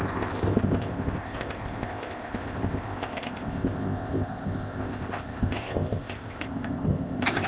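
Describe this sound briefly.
2021 Bobcat E35i mini excavator's diesel engine running while the boom, arm and swing are worked hydraulically. The engine note swells and eases repeatedly as the hydraulics take load, with a few sharp knocks.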